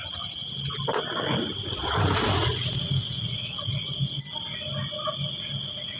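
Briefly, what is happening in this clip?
Scattered sharp metal clinks and short scraping rustles as a motorcycle's exhaust muffler and a homemade silencer insert are handled, over a steady high-pitched background whine.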